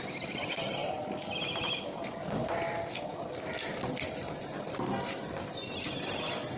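Soft yeast dough being kneaded by gloved hands in a glass bowl: irregular sticky squelches and slaps as it is pressed and folded, the loudest slap about five seconds in. A few short high squeaks come in between.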